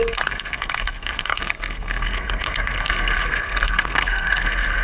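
Dirt bikes idling while stopped, a steady low engine note under many irregular sharp clicks and taps on the helmet-mounted camera. The clicks are thickest in the first couple of seconds.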